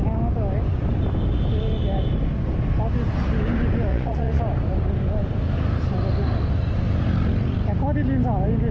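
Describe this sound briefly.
Steady low rumble of street traffic and wind buffeting the microphone, with a man talking on a phone in short stretches over it.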